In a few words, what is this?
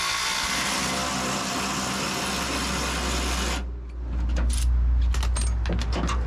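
power tool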